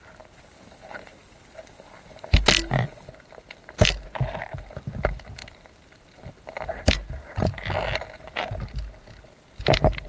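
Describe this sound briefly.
Underwater sound picked up by a camera in a waterproof housing during an octopus catch.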